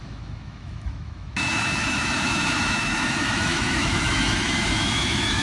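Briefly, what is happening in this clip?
Fighter jet engine running loud on the ground.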